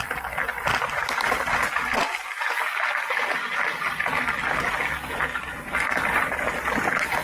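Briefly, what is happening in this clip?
Mountain bike rolling over a rough dirt trail.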